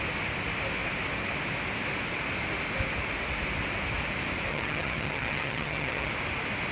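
Steady, even hiss of background noise, with no other sound rising above it.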